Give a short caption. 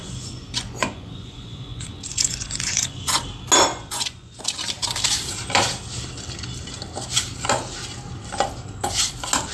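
A hand mixing flour and water into dough in a stainless steel bowl, fingers and rings knocking and scraping against the metal in irregular clinks.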